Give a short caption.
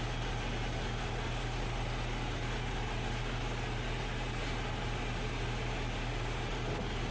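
Steady low hum with an even hiss over it, unchanging throughout, like a fan, appliance or distant traffic; no bird calls stand out.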